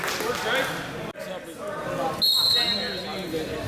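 A referee's whistle blown once, short and shrill, about two and a half seconds in to start a wrestling bout, over the murmur of voices in a gym.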